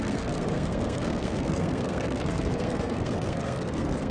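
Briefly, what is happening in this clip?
Falcon 9 first stage's nine Merlin engines firing during ascent, heard as a steady deep rumbling rocket noise.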